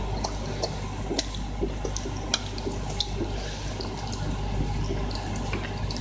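Shiba Inu eating dry kibble from a bowl: irregular crunches and clicks of chewing and kibble moving in the bowl, over a low steady hum.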